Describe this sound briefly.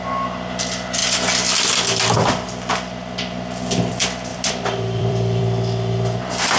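Engine of heavy equipment running steadily, broken by loud clattering bangs of debris being struck or dropped and by bursts of heavier engine load.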